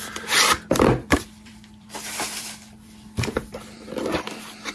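Cardboard 2020 Topps Dynasty box being opened by hand: rustling and sliding of the cardboard, with a few sharp knocks about a second in that are the loudest part.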